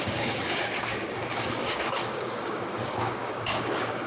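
Polystyrene foam packing insert rubbing and scraping against a cardboard box as it is handled and pulled out, with a couple of sharp knocks a little past halfway through.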